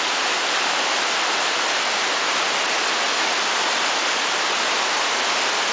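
Shallow creek water rushing over rocks, a steady, even hiss.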